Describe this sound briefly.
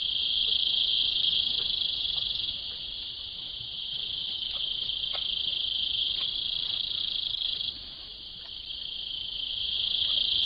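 A dense, high-pitched chorus of night-calling insects, a steady trill that swells and fades in slow waves.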